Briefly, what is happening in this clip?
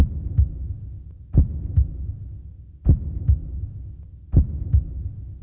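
A heartbeat.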